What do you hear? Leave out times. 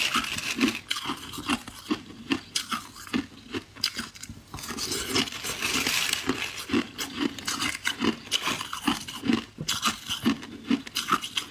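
Crushed clear ice being chewed close up, in quick irregular crunches.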